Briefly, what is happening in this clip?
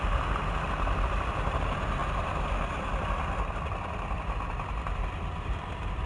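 Several battery-powered Thomas & Friends toy trains running on plastic track.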